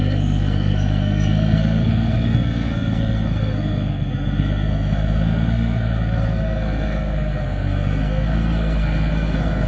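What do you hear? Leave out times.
Diesel engine of a 1988 Freightliner FLD 120 truck tractor running as the truck drives slowly.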